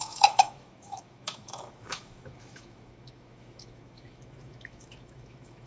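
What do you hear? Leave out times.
A shaken cocktail double-strained from a metal shaker tin through a fine-mesh strainer into a glass of ice.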